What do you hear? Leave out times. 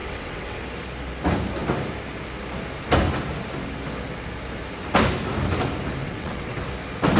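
Kobelco hydraulic excavator's diesel engine running steadily.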